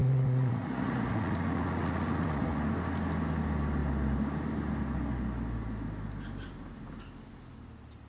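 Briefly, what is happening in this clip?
Exhaust note of a 2006 Lexus IS250's 2.5-litre V6 through a Greddy SE catback exhaust, heard right at the tailpipe while driving. The note fades as the car coasts.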